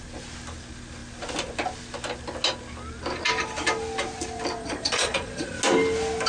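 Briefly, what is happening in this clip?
Small metal clicks and clinks as a scroll saw's quick-change blade holders and clamp handle are handled and fitted.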